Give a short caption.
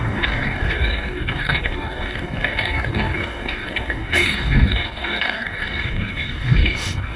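Wind buffeting the microphone and tyre noise from a mountain bike rolling along a concrete path.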